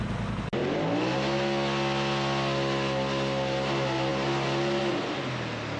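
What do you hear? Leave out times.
Turbocharged Polaris RZR Pro XP engine running wide-open dyno pulls on its stock tune, as baseline runs. Two pulls are cut together.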